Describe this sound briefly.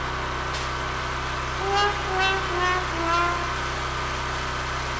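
Pressure washer running steadily, a constant low motor hum under the hiss of the pump and spray.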